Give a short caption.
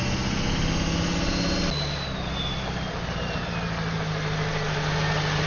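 A 6.6 L Duramax V8 diesel running, with a high turbo whistle climbing in pitch.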